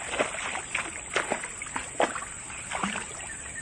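Snakehead fish splashing and thrashing at the water surface, a series of irregular short splashes.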